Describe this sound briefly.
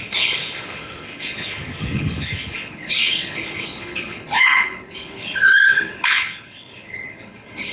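African grey parrots giving repeated short squawks and whistles.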